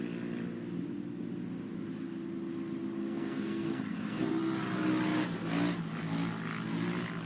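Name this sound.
UTV engine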